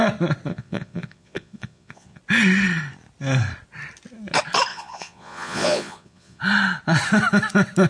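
Baby girl giggling in quick runs of short, rapid laughs, with puffs of breath blown at her in between.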